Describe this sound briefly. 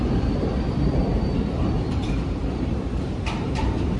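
New York City subway train running through the station, a steady low rumble.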